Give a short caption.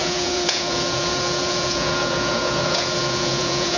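A Rockler Dust Right 3/4-horsepower wall-mounted dust collector runs with a steady whine while its hose and brush attachment suck debris off a table saw, with occasional clicks from material going up the hose.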